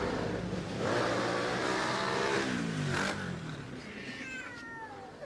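A swelling whoosh with gliding tones that rise and then fall away. Near the end an infant starts to cry in short wailing arcs.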